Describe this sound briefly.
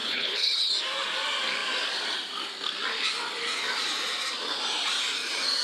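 Many young pigs calling at once: a steady din of overlapping high-pitched squeals and grunts.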